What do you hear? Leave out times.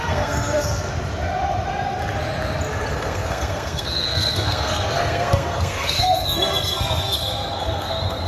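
Basketball bouncing and dribbling on a hardwood gym floor.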